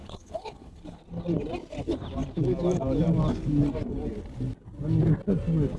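Men's voices talking and calling out loudly, with a few short knocks.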